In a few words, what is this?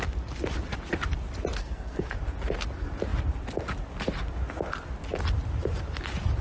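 footsteps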